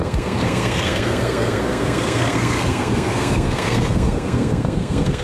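A boat engine drones steadily, with wind buffeting the microphone.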